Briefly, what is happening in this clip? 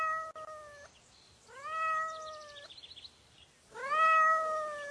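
A cat meowing repeatedly.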